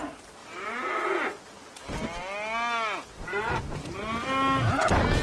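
Cows mooing: a series of long moos that rise and fall in pitch, coming faster and overlapping near the end.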